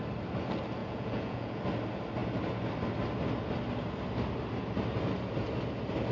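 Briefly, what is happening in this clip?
Steady drone of a semi-truck's engine and tyres at highway speed, heard inside the cab.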